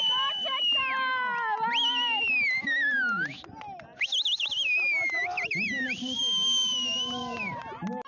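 Several high voices calling out in long, held tones. Some of the notes waver and one slides steadily down, with a brief lull about halfway through.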